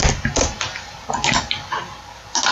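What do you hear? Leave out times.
Typing on a computer keyboard: irregular key clicks, some in quick pairs, with short pauses between them.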